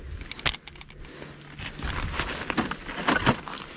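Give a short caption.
Close handling noise from a plastic ice-fishing tip-up: rustling and light plastic clicks as it is turned in the hands.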